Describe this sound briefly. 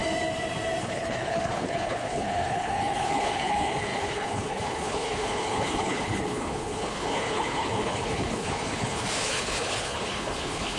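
Southern Class 377 Electrostar electric multiple unit pulling out and accelerating away, its traction motors giving a whine that rises steadily in pitch, over the running noise of the wheels on the track as the carriages pass.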